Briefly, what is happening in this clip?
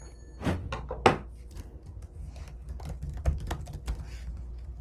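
Typing on a laptop keyboard: irregular key clicks.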